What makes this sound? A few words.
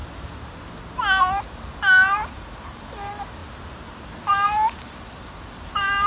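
cat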